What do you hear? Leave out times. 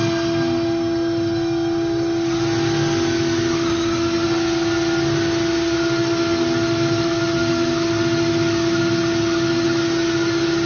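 CNC wood router carving a wooden cylinder on its rotary axis, the spindle giving a steady hum.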